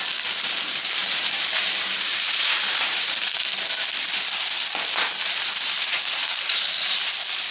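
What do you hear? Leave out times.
Burning trash pile crackling and hissing.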